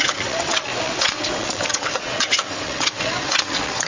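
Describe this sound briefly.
Automatic assembly machine for wooden toy train rails running: a steady mechanical hum under frequent, irregular sharp clicks and clatter as the wooden rails and connectors are fed and pushed through.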